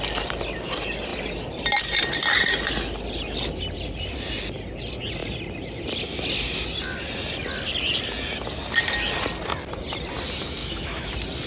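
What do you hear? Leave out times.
A metal putty-knife scraper rakes and scrapes through loose river pebbles and gravel, the stones clinking and rattling against each other.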